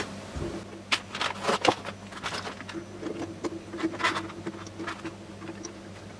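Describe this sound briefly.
Scattered light clicks, taps and knocks of hand tools and 3D-printed parts being handled on a wooden workbench during assembly of a belt-driven axis.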